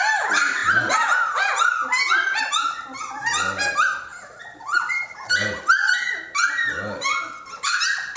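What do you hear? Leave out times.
A litter of three-week-old Jamthund (Swedish Elkhound) puppies squealing and whining together, many short high-pitched cries overlapping continuously as they crowd in to nurse.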